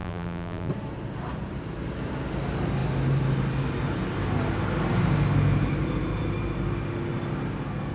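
Road traffic noise with an engine passing close by, swelling to its loudest about three and a half to five and a half seconds in and then easing off; a single light click just over half a second in.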